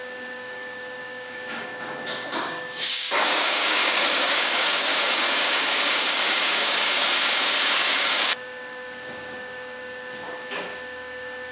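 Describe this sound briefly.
MIG welder running two welds on the car's sheet-steel package tray extension.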